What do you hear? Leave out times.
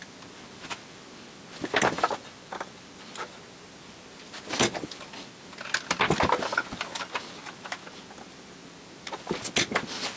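Workbench handling noise: scattered clicks, taps and light metallic rattles as small tools and parts are picked up and set down.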